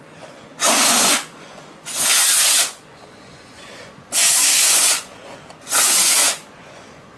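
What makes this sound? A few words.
air blowing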